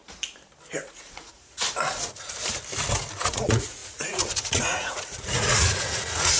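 Rustling and knocking of handling close to the microphone around a cardboard box, starting about one and a half seconds in and running irregularly, with a brief indistinct voice near the end.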